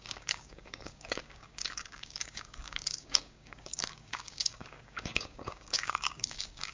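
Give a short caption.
Close-miked chewing of soft frankfurter sausages (wurstel), with irregular mouth clicks and smacks.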